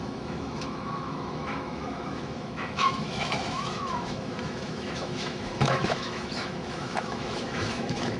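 Handling noise: a steady background hiss with a few scattered knocks and clicks, the loudest about five and a half seconds in, while the camera is moved around. A brief chirp that rises and falls comes about three and a half seconds in.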